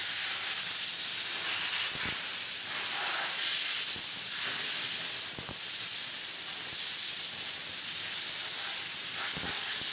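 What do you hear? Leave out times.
Spray gun running on compressed air, hissing steadily as it sprays spray-on chrome onto a motorcycle fuel tank, with a few short knocks along the way.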